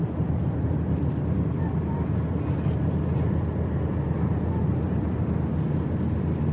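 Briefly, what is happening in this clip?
Seaport ambience: a steady low rumble, with faint short higher sounds now and then.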